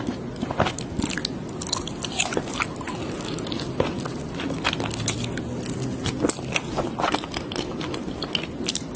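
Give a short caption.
Close-miked mouth sounds of a person biting into and chewing soft mochi ice cream, full of quick wet smacks and clicks.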